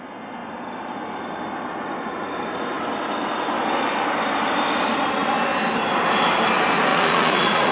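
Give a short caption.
Japan Airlines Boeing 787-8 jet engines swelling from a distance to very loud as the airliner passes low overhead on landing.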